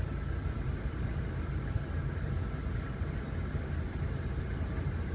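Full-size van's engine idling steadily, heard from inside the cab as a low, even rumble.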